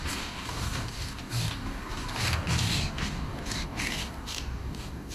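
A knife sawing and scraping through the skin and flesh of a large oilfish (walu): a run of irregular rasping strokes.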